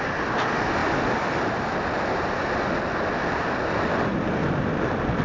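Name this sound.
wind noise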